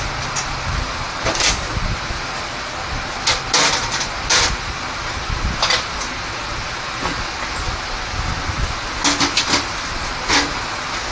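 Aluminium step ladder being picked up and carried off: scattered knocks and sharp metallic clicks, the loudest two about three and a half and four and a half seconds in, over a steady low rumble.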